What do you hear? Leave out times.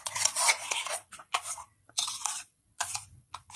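A spoon scraping and pressing thick, wet blended beetroot, carrot and apple pulp against a ceramic cup. The scraping comes in irregular strokes with short pauses.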